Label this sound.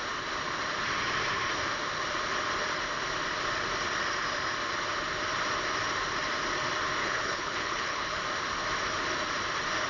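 wind noise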